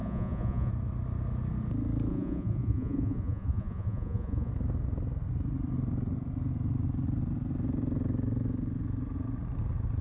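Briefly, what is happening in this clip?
Single-cylinder dual-sport motorcycle engine running while riding.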